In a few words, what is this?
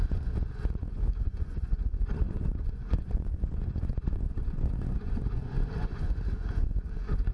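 truck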